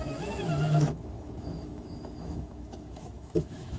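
Cordless drill driving a screw into a wooden hatch slide, its motor whine wavering in pitch under load and stopping suddenly about a second in. A single sharp click follows near the end.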